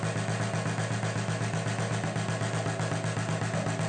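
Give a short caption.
A motor engine running steadily at an even speed, with a fast, even pulse.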